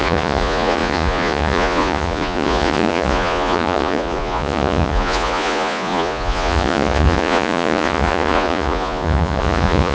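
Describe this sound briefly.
Lake Superior waves breaking on the shore.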